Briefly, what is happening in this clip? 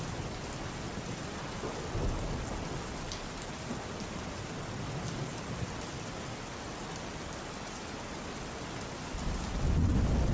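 Heavy rain falling steadily in a thunderstorm.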